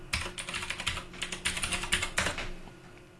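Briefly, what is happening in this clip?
Computer keyboard typing in quick runs of keystrokes, entering a username and password into a login form.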